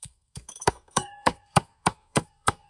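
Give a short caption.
Cleaver mincing raw pork on a thick wooden chopping block.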